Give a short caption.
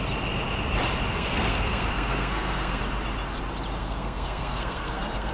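High Speed Train with diesel power cars running away into the distance.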